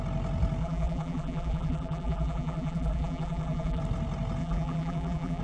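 An engine running steadily at idle, an even low hum with a steady tone above it that does not rise or fall.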